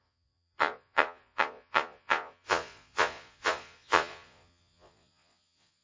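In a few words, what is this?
hand tool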